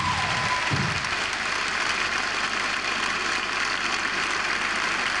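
Large theatre audience applauding steadily: dense, even clapping.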